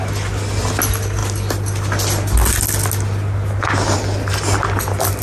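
Footsteps on a tiled path and gravel, with scattered light clicks and scuffs and a short rustle with a low thud about two and a half seconds in.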